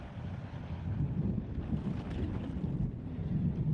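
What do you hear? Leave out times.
Wind buffeting the microphone in a loud, gusting low rumble, over the wash of a flowing river, with a few faint ticks.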